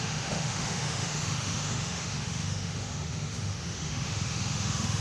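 Steady low rumble with an even hiss above it: outdoor background noise.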